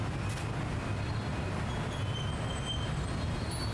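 Steady rumble of busy street traffic, loud and unbroken, with no single vehicle standing out.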